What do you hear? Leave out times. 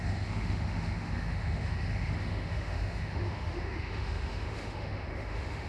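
Steady low rumble of a Ro-Ro passenger ferry underway at sea, heard out on its open foredeck.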